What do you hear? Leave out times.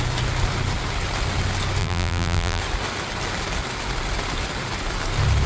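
Steady rain falling.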